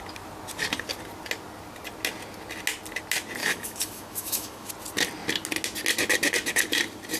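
Fingers peeling a paper label off a chip on a circuit board, then picking and scratching at the board. It is a run of small sharp clicks and scrapes that grows busier over the last few seconds.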